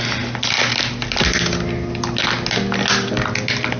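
Plastic packet of slime crinkling in irregular crackles as it is twisted and pulled at by hand to tear it open.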